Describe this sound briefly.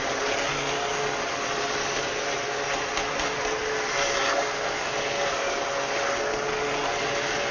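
Hand-held immersion blender running in a stainless pot of thick butternut squash soup.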